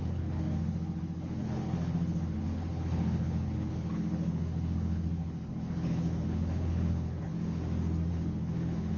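Motor yacht cruising under engine power: a steady low engine drone with the rush of water along the hull and wake.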